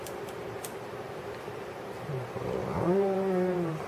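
A few light clicks of alligator clips and wires being handled, then a man's low hummed "hmm", rising and held for about a second near the end, over a faint steady hum.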